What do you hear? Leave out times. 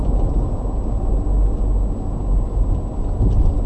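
Road and engine noise of a moving car, picked up by a dashcam inside the cabin.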